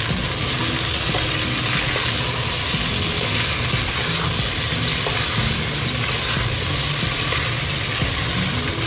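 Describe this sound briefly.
Chopped potato, carrot, squash and tomato sizzling in oil and ghee in a pot, stirred with a metal spatula that gives occasional light clicks against the pot. The vegetables are being sautéed before rice and dal go in for khichuri.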